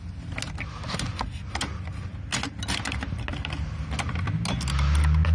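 Irregular sharp clicks and taps of metal screwdrivers prying at a plastic trim piece and its metal retaining clip. A low hum comes up near the end.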